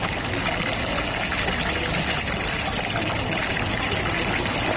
Mosebacke Torg, The Foutain 5m
The Fountain 5m at Mosebacke Torg for World Listening Day.